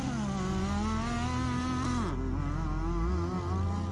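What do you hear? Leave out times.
Off-road engines revving: a dirt bike and a Yamaha YXZ side-by-side. The engine pitch rises and falls.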